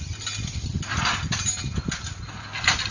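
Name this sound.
harness chains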